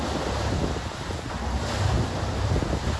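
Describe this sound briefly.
Wind buffeting the microphone in irregular gusts over a steady rush of churning sea water and spray from a pilot boat's bow wave as it runs at speed alongside a ship's hull.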